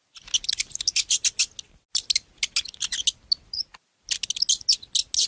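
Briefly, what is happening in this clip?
A ground squirrel's short bursts of rapid, high-pitched clicking, with silent gaps between them.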